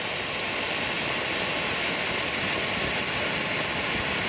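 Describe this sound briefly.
Two Bugano/Zink gold firework fountains, No. 2 with blinker stars and No. 3 with colour stars, burning side by side with a steady rushing hiss of spraying sparks that builds in loudness.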